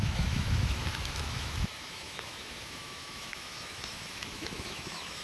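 Low rumble of wind buffeting the microphone for about two seconds, cutting off suddenly, then a quiet outdoor background with a few faint clicks.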